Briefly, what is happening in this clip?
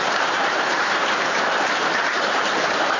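Hail and heavy rain pelting down, a loud, dense, unbroken clatter.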